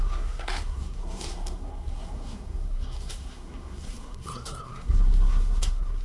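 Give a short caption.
Trading cards being handled and slid into thin plastic penny sleeves: light plastic rustles and scattered clicks.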